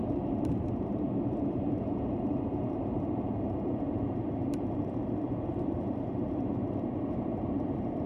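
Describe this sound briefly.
Steady road noise inside a car cruising at expressway speed: a low rumble of tyres on asphalt and the running engine, with a few faint clicks.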